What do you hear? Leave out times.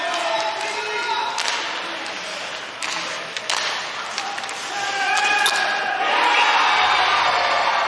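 Ice hockey play.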